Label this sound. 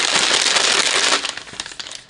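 snack bag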